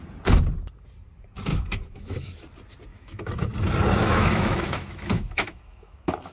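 Van doors being worked by hand: a loud latch clunk about half a second in and a few knocks, then about a second of rolling noise as a sliding door runs along its track, and a couple of clicks near the end.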